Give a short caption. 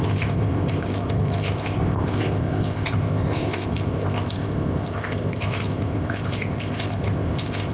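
Wet squelching and small clicks of raw chicken being mixed by hand with a thick spiced tomato marinade in a glass bowl, over a steady low hum.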